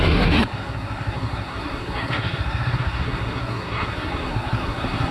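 Wind and road noise from a motorcycle at speed, cutting off abruptly under a second in; then a motorcycle engine running steadily at low revs.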